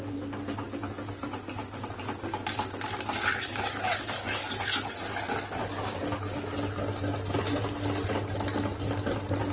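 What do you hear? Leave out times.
Meat grinder running with a steady motor hum as colored eggs are crushed by the auger and squeezed wet through the cutting plate.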